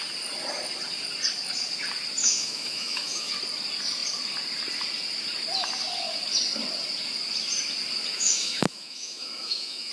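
Forest ambience: a steady high-pitched insect drone with scattered short bird chirps. A single sharp click about eight and a half seconds in.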